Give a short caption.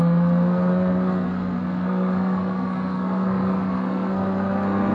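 BMW race car's engine heard from inside the cockpit, pulling under load with its pitch climbing slowly through a long gear.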